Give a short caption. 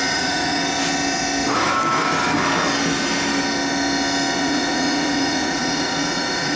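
Mori Seiki MV-JR vertical machining center running a looped program, its spindle turning at 3,500 RPM: a steady machine hum made of many steady tones.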